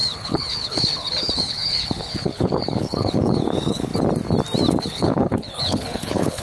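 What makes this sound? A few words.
bird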